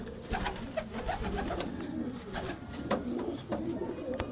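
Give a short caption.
Racing pigeons cooing on and off, with a few sharp clicks now and then.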